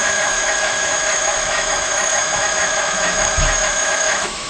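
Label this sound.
scanner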